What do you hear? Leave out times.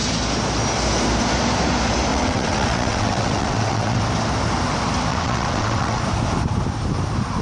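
Railroad crossing bell dinging rapidly.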